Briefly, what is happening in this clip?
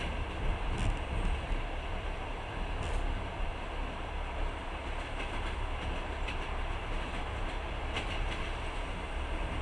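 Moving passenger train heard from inside the carriage: a steady low rumble of wheels on rails with scattered faint clicks.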